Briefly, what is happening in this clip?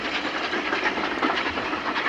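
Steam locomotive hauling a train of coaches away along the line.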